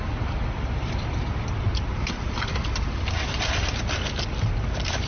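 Car engine running at low speed, heard from inside the cabin as a steady low hum, with scattered small clicks and rustles of eating and handling a sandwich wrapper.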